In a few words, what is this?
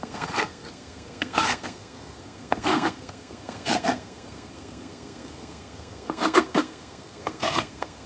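palette knife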